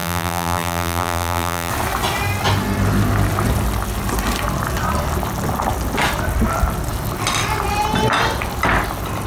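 Pot of soup simmering with a steady bubbling hiss. From about five and a half seconds in come a few sharp knocks as sliced mushrooms go into the pot; the loudest is near the end.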